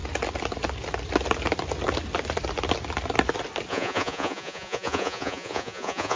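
Rain falling on a fabric camping tarp overhead: a dense, irregular patter of drops. A low rumble runs underneath and stops about three seconds in.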